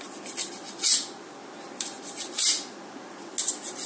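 Knife blade cutting through stiff dough and scraping on a stone countertop in short, sharp strokes: one about a second in, a louder one past the middle, and a quick cluster near the end.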